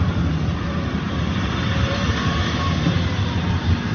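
Steady low hum of room background noise, with no speech.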